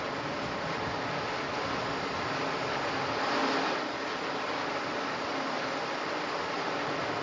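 Steady rushing noise, with a faint low hum and a brief swell about three seconds in.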